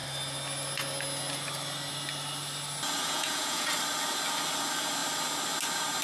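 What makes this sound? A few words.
pliers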